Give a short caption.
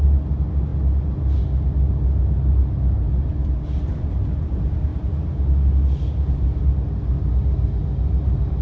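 Steady low engine and road rumble of a tour coach driving, heard from inside its passenger cabin.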